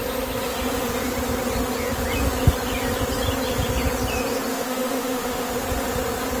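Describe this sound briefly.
Honeybee colony buzzing at its hive during swarming: a steady, even hum. The excitement of the swarm keeps the bees left in the hive stirred up.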